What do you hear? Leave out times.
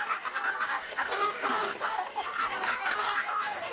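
A flock of village chickens clucking and squabbling in a dense, busy chorus as they crowd in to eat bran mash.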